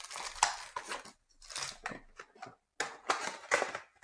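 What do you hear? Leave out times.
A 2020 Panini Mosaic football hobby box being torn open by hand: an irregular run of ripping and crinkling of its wrapper and cardboard.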